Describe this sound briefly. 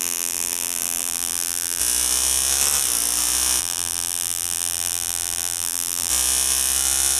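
Electric toothbrush pressed against the throat buzzing while he hums through it, imitating a motorbike engine.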